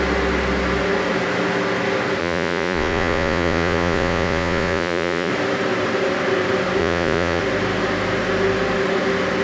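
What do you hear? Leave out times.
The egg incubator's 8-inch circulation fans running: a loud, steady whirring hum.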